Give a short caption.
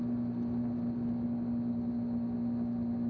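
Motorcycle engine running at a steady cruising speed, its note unchanging, over a constant rush of road noise.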